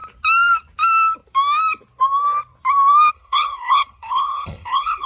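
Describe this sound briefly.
Pit bull puppy whining over and over.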